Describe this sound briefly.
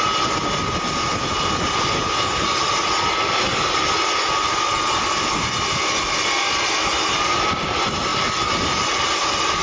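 DeWalt jobsite table saw running loud and steady while ripping long wooden cladding boards.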